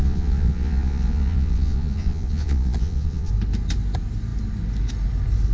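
Steady low rumble of outdoor background noise, with several light clicks about two and a half to four and a half seconds in.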